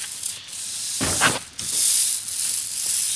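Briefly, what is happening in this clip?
Straw broom bristles scraping across a concrete driveway in irregular pushes and drags, a dry hissing rasp that comes and goes.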